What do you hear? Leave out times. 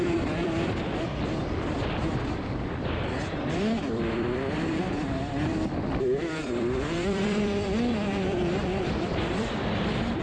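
Small two-stroke motocross bike engine revving hard, its pitch climbing and dropping again and again as the rider works the throttle and gears, with wind rushing over the onboard microphone.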